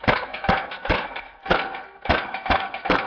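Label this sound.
paintball marker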